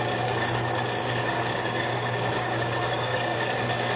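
Metal lathe running steadily in low gear, at about 235 RPM. Its motor and gearing give an even low hum with a high whine above it.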